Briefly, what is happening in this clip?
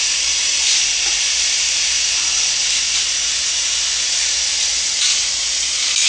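Plastic toy train cars clicking and rattling in a child's hands.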